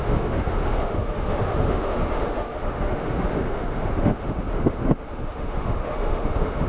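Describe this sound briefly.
Motorcycle engine and wind noise while riding.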